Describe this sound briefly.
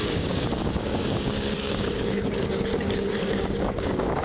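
10S electric RC offshore race boat running on the water, heard from on board.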